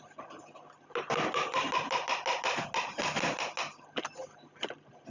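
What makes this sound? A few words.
piston installation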